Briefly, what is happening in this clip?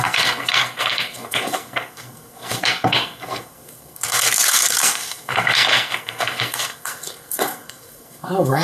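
A deck of oracle cards being shuffled by hand, in several bursts of quick clicking with short pauses between.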